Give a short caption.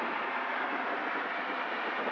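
Steady engine, propeller and wind noise inside the cabin of a Zenith CH750 Cruzer light aircraft in flight, an even rush with no change in level.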